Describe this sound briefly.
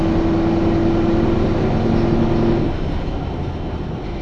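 WSK Mielec SWT 11/300/1 six-cylinder diesel of a Jelcz 120M city bus, heard from inside the passenger saloon as the bus drives. Its note rises steadily under acceleration and drops back at each shift of the four-speed FPS Tczew automatic gearbox.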